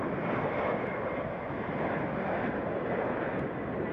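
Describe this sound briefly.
Ilyushin Il-78M-90A tanker's PS-90A turbofan engines running at high power on the take-off run and climb: a steady loud rush with a thin high fan whine.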